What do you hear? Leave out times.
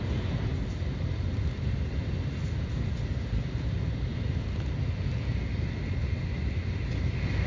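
Cabin noise of a JR West N700A Shinkansen running on the line: a loud, steady low rumble of wheels, running gear and air.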